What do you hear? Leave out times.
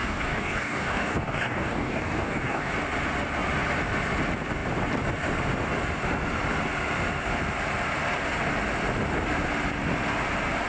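The diesel engine of a SANY single-drum vibratory roller running steadily as the roller drives down a truck's loading ramp onto the ground.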